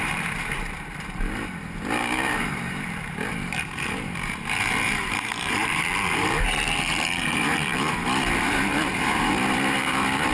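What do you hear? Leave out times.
A motocross dirt bike's engine, heard close up from the rider's helmet, revving up and down again and again as it is ridden hard around the track, with the rush of wind over the microphone.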